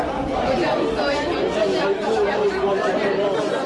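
Several people talking at once, overlapping chatter and greetings with no single voice standing out.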